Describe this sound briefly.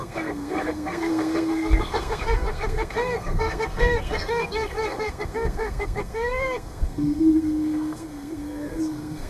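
Greater prairie-chicken males booming.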